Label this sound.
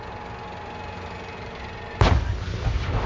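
tank gun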